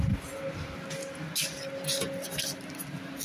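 A few faint, scattered clicks and light knocks from bricks and a straight edge being handled, with a quiet steady hum underneath.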